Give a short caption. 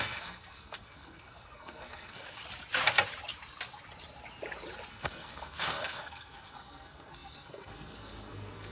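Wet fishing net being pulled by hand out of the water into a wooden canoe, water trickling and dripping off the mesh, with three louder splashes spread through.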